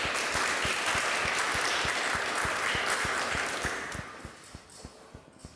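Audience applauding, a dense patter of many hands clapping that holds steady for a few seconds, then dies away about four seconds in.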